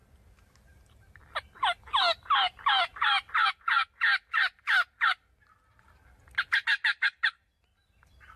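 Hen turkey yelps made on a mouth diaphragm call: about a dozen loud yelps at about three a second, each dropping in pitch, then after a short pause a quicker run of about seven short, sharp notes.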